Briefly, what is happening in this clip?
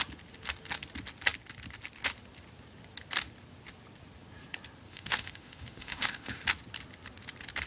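Dayan Megaminx (non-ridged) being turned fast by hand during a solve: irregular runs of plastic clicks as its faces snap round, coming in quick clusters with short pauses between.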